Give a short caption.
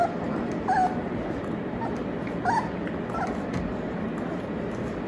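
Four-week-old Australian Labradoodle puppies letting out a handful of short, high, squeaky yips and whimpers while they wrestle in play.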